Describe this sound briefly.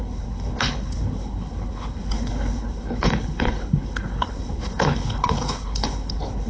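Metal knife and cake server clicking and scraping against a glass baking dish as a slice of soft chocolate-topped dessert is cut and lifted out. It is a scatter of small, sharp, irregular clicks.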